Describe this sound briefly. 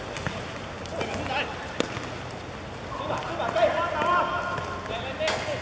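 A football being kicked and bouncing on a hard outdoor court.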